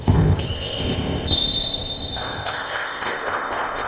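Basketball bouncing on a gym floor, a few thuds in the first two seconds, with short high-pitched squeals over them, then an even murmur of the hall.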